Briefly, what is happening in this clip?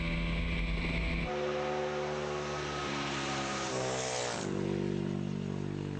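Sport motorcycle engines running hard in a string of cut-together clips.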